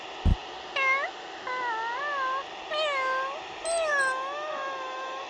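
A cat meowing about five times in a row, the later meows long and bending up and down in pitch, with one sharp tap about half a second in.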